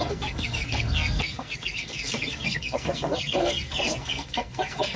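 Young half-breed Brahma chickens peeping: many short, high, falling chirps, several a second, from a group of birds. A low rumble runs under them for the first second and a half.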